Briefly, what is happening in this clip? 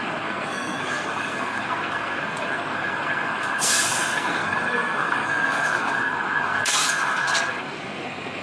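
Fire trucks running steadily.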